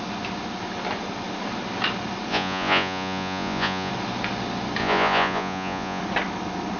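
Irregular light clicks and crinkles of a small plastic gift package being handled and pulled open by hand, with a denser flurry about five seconds in, over a steady faint hum.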